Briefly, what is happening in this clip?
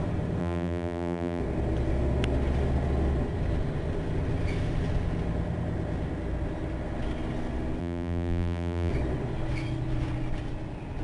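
Mercedes-Benz Citaro city bus standing at a stop with its rear-mounted engine idling, a steady low hum.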